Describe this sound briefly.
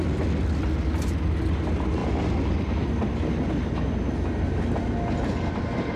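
A passenger train rolling past, its wheels clicking over the rail joints, with the steady drone of trailing diesel locomotive engines growing louder and dropping in pitch as they pass.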